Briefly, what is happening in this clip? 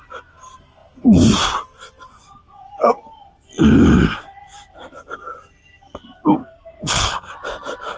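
A man's short, forceful breaths and grunts of effort, one with each rep of a weighted kneeling back exercise.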